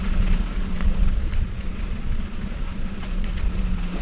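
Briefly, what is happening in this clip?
Riding noise from a mountain bike on the move: wind rumbling on the camera's microphone over tyre noise, with a steady low hum and a few faint clicks.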